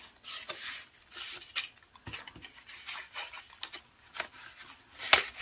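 Paper money and envelopes handled by hand: soft, irregular rustles and scrapes of paper bills, with a louder rustle near the end.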